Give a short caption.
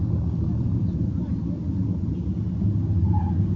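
Steady low mechanical rumble with a deep hum, like a vehicle or engine heard from aboard.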